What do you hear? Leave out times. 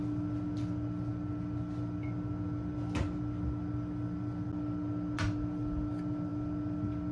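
A steady mechanical hum with four sharp clicks spread through it, two close together early and two more later.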